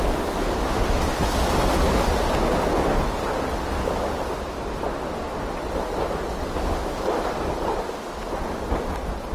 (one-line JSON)
{"title": "Court-St.-Étienne, Belgique - Wind !!", "date": "2015-01-15 07:10:00", "description": "A very powerful wind, getting around a huge auvent. The wind was so strong that it was hard to stay standing.", "latitude": "50.65", "longitude": "4.57", "altitude": "62", "timezone": "Europe/Brussels"}